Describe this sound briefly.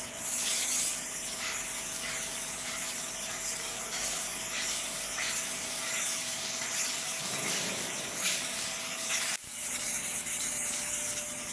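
Laser cutting machine cutting steel sheet: a steady hiss of assist gas blowing through the cutting head, with short spurts as it starts and stops between cuts.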